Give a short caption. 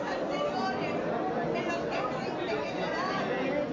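Speech only: a woman talking on stage, with chatter of other voices.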